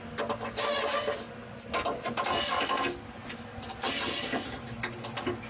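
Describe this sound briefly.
Cordless drill/driver backing screws out of a dryer's sheet-metal back panel: about seven short whirring bursts, one after another, some rising in pitch as the motor spins up.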